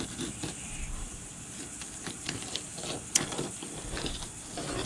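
Fillet knife cutting along a bass's backbone: faint, irregular clicks and scrapes as the blade rides over the bones, with one sharper tick about three seconds in.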